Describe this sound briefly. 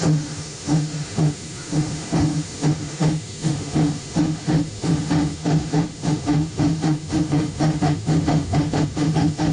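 Steam locomotive 378 78 working.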